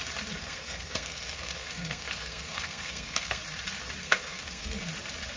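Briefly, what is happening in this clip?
Diced potatoes, mushrooms and ham sizzling in a stone-coated frying pan as a spatula stirs and turns them, with scattered scraping clicks of the spatula on the pan, two of them sharper.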